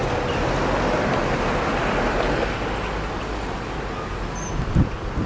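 Road traffic noise from cars and a light truck driving through the intersection: a steady rush of engines and tyres that eases after about half way. A few short low thumps near the end, like wind buffeting the microphone.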